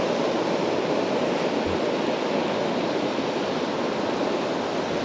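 Shallow sea water washing over a coral reef flat: a steady rush of small waves.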